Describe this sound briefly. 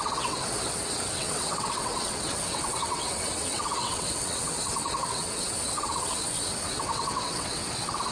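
Taiwan barbet calling.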